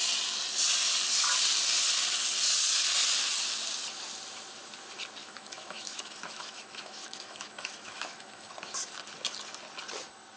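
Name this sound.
sizzling oil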